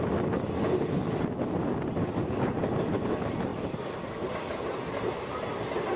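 Express train's ICF coaches running at speed, heard from on board: a steady rumble of the wheels on the rails.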